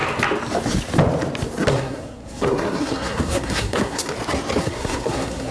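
Cardboard box being handled and opened: flaps scraping and rubbing, with irregular knocks and rustles as the box is turned over and pulled apart.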